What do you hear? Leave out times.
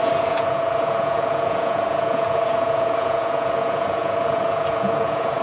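A steady hum holding one constant mid-pitched tone.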